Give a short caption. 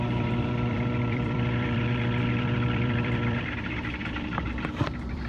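Haier HLP21N portable washing machine on an empty spin cycle: a steady motor hum with the drum whirring.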